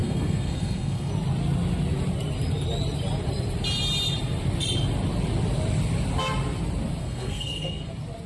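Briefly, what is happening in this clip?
Steady roadside traffic rumble with several short vehicle horn toots.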